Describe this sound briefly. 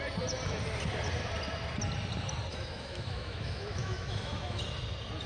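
A basketball bouncing on a hardwood gym floor, with overlapping voices of players and spectators echoing around a large gym.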